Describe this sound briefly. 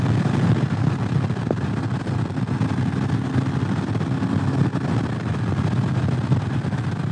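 Motorcycle engine pulling away.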